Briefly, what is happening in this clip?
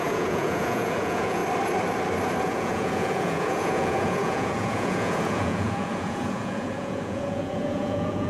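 Madrid Metro trains in an underground station: one pulls out with its traction motors whining steadily higher in pitch. After a cut, another runs in along the platform.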